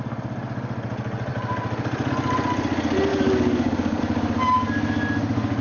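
A small motor vehicle's engine running steadily with a fast even pulse, gradually getting louder.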